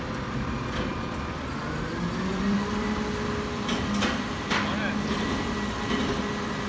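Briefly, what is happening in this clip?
A car drives close past with a rush of tyre and engine noise.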